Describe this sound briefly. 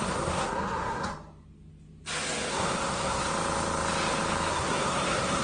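Air compressor running with a steady hum, under the hiss of an airbrush spraying paint.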